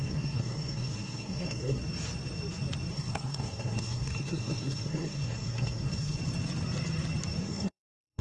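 Outdoor ambience: a steady high insect drone held on two unchanging tones over a constant low hum, with a few light clicks and faint indistinct voices in the background.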